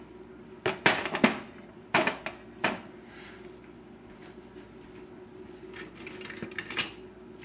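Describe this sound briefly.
Saucepan and silicone spatula knocking and scraping against a stainless-steel mixing bowl as chocolate mixture is scraped out onto whipped egg whites.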